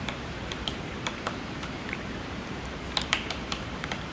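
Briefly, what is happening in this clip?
Great spotted woodpecker pecking at a pine cone wedged in a tree crevice, working the seeds out of it: irregular runs of sharp taps with pauses between, over a steady hiss.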